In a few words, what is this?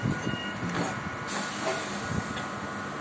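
train door beeper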